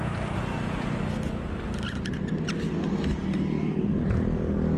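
Road traffic with a motor vehicle engine running close by, its steady hum growing a little louder near the end. A few light clicks come partway through.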